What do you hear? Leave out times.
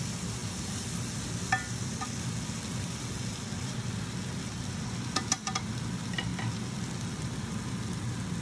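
Cut vegetables and diced boiled potatoes sizzling steadily in a frying pan, over a steady low rumble, with a few faint clicks now and then.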